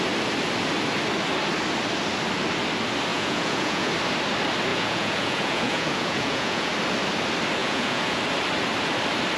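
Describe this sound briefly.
Davis Falls waterfall pouring: a loud, steady rush of falling water with no let-up.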